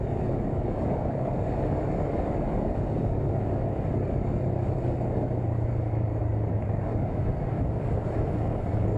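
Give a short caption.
Motorcycle running at road speed in traffic, heard from a camera mounted on the bike: a low engine hum under a dense rush of wind on the microphone.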